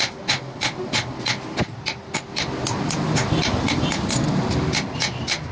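Hand hammer striking a steel sickle blade on an anvil block with a steady run of sharp metallic blows, about three a second, as the blade is shaped.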